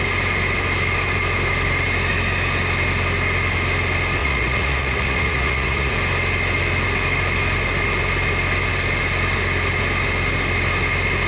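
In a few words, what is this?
light aircraft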